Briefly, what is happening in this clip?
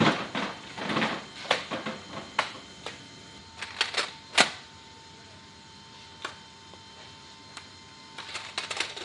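Sharp metallic clicks and clanks of a C-17's cargo-floor rail locks and rollers being worked by hand. A few single clicks come first.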